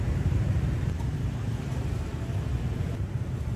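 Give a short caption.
Steady low rumble of vehicle traffic, with no clear pitch or separate knocks.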